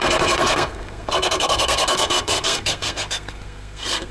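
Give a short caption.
Rasping, scraping noise made of dense, rapid strokes.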